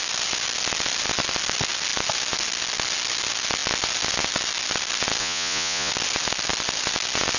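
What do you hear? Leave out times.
Steady hiss with faint crackling, unchanging in level throughout.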